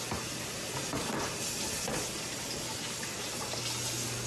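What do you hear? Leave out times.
Steady hiss of hot water and steam from the canning pots.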